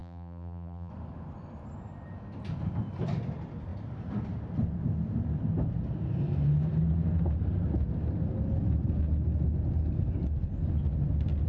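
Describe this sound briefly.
Cabin noise of a moving city bus heard from inside: a steady low engine and road rumble with scattered rattles and knocks.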